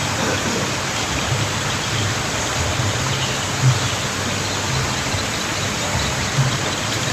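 Steady outdoor background noise with an uneven low rumble, and a short louder bump about four seconds in.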